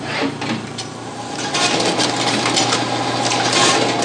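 OPEX Model 72 rapid extraction machine running, with a steady hum and a fast run of mechanical clicks as it feeds and slits open mail ballot envelopes, the clicking growing louder about halfway through.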